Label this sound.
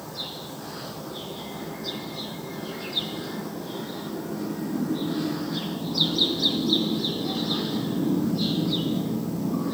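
bird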